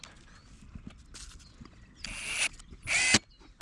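Cordless impact driver driving a lag screw into a palm trunk through a stainless steel strap, in two short bursts about two and three seconds in.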